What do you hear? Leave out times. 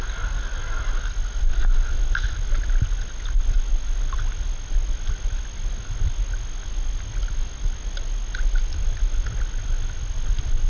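Kayak paddle strokes and water splashing and dripping around the kayak, over a steady low rumble.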